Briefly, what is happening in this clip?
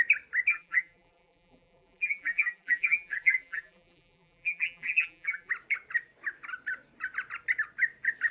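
Yellow-vented bulbul (trucukan) singing a fast, bubbling chatter of short notes in long unbroken runs, with a few brief pauses.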